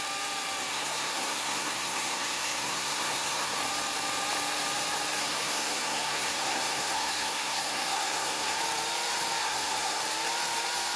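Portland 14-inch electric chainsaw's 9-amp motor and chain running at a steady high whine. Near the end it winds down, falling in pitch, and stops.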